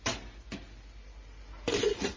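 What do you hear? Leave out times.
A glass lid is set onto a stainless steel pot.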